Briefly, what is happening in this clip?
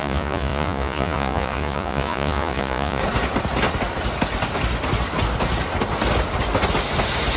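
East Broad Top No. 16, a narrow-gauge 2-8-2 steam locomotive, heard from the train behind it. The wheels rumble and clatter on the rails.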